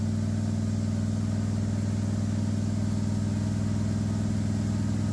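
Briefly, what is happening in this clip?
Chrysler Industrial V8 in a Bombardier snowcoach, fed by a Holley Sniper EFI, running steadily at a raised idle.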